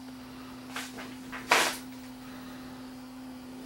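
A steady low electrical hum, with a faint click about a second in and a brief, louder rustle of handling noise a little before two seconds in.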